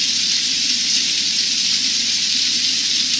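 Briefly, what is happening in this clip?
Hard rain falling steadily on open water: a dense, even hiss that holds without a break.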